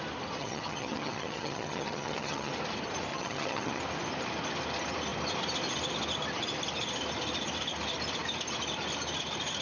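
Column of tracked armoured vehicles driving past, their engines running and their steel tracks squealing. The high squeal grows louder from about halfway through as a vehicle comes close.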